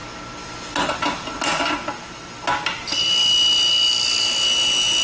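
Drill chuck knocked and clicked into the split-point port of a Darex XT3000 drill sharpener, four short knocks. About three seconds in, the sharpener starts running with a steady high whine as its wheel grinds the split point on the drill.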